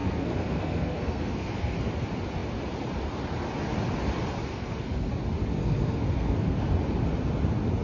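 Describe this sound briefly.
Sea surf breaking and washing up over a sandy beach, a steady rushing noise.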